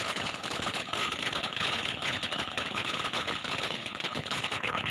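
A string of firecrackers going off on the street in a rapid, continuous run of sharp bangs and crackles.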